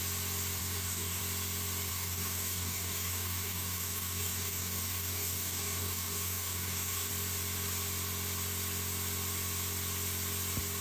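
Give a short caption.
Ideal Praktik 40 air plasma cutter cutting through 10 mm thick steel flat bar: the arc and air jet make a steady hiss over an even low hum, without a break.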